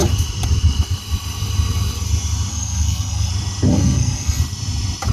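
A click as a push button on the solar trough tracker's control panel is pressed, then the trough's drive motor starts and runs with a steady high whine over a low rumble.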